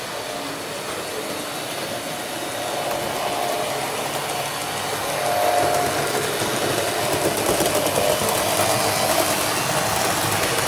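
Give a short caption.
Model NS 1100 electric locomotive hauling its coaches around a model railway layout: a steady whirr of the motor and the wheels running on the rails.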